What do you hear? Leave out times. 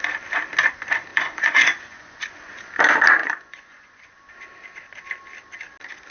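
Light metallic clicking and rattling as parts are handled on a bare aluminium motorcycle engine crankcase.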